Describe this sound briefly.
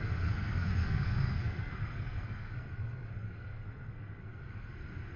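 Wind rushing across a skydiver's camera microphone during a parachute descent, steady and heaviest in the low end, with a few brief knocks.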